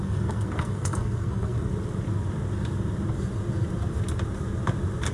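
Sliced peppers and onions tipped from a plastic container into a foil pan and spread by hand, giving a few light clicks and rustles over a steady low background hum.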